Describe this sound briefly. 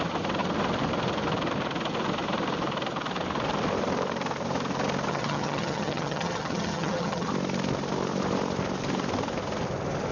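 CH-53E Super Stallion heavy-lift helicopter running steadily overhead while hovering with a sling load.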